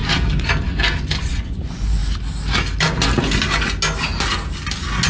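Irregular clicking and scraping as a barnacle-crusted sea turtle shell and flippers are handled on a painted wooden board, over a steady low rumble. The clicks thin out near the end.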